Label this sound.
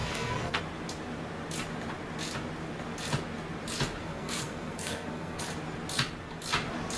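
bolt and nut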